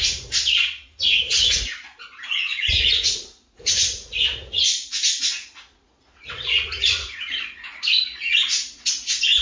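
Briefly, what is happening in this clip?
Pet budgerigars chirping and warbling in quick runs of short, high calls, broken by a few brief pauses.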